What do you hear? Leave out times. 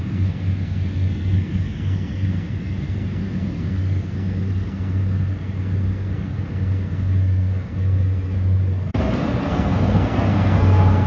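Diesel engine of a tracked rice combine harvester running steadily under load while it cuts and threshes rice, with a constant low hum.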